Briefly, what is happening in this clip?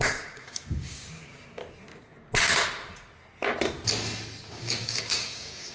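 A run of separate knocks and clicks with scraping in between: hands-on tile laying, with plastic self-levelling clips pushed under tile edges, a rubber mallet tapping tiles down and tile adhesive scraped off the edges.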